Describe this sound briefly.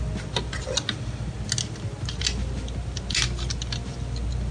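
Plastic Lego pieces clicking and rattling as hands handle and press on a small Lego cube.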